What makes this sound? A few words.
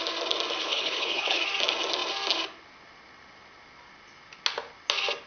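receipt printer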